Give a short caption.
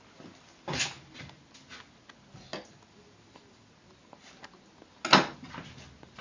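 Embers and ash being raked across the floor of a wood-fired bread oven with a long-handled rake, in irregular scraping strokes.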